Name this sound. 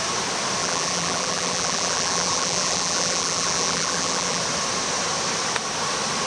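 cicada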